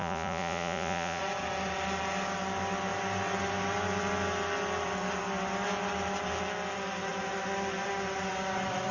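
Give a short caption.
DJI Phantom 3 Professional quadcopter's propellers buzzing steadily in flight, a hum of several tones whose pitch wavers slightly.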